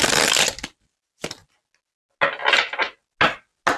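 A deck of oracle cards being shuffled and handled: a short rustling burst at the start, another about two and a half seconds in, and a few light taps of cards.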